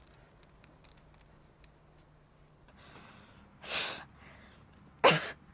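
A woman's sharp, distressed breaths: one about four seconds in and a louder gasp about a second later. Faint scattered ticks come in the first two seconds.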